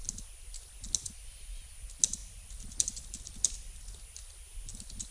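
Computer keyboard being typed on: a run of irregularly spaced key clicks as a terminal command is entered.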